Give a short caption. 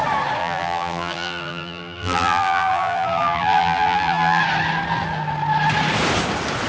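Toyota AE86's twin-cam 16-valve engine running at high revs, with tyres squealing in several drawn-out bursts as the car drifts through corners.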